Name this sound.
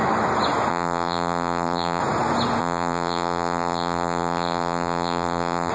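bird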